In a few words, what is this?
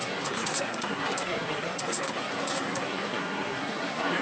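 bolts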